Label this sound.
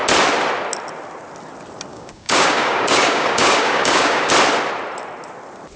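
shotgun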